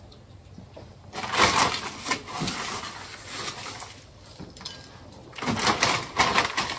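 Hands breading pork chops: rustling and patting of crushed Ritz cracker crumbs and a plastic bag. It comes in two short soft bursts about four seconds apart, with fainter handling between.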